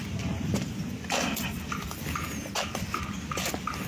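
Footsteps on dry grass and leaves: a few faint, irregular crunches and clicks over a low steady rumble.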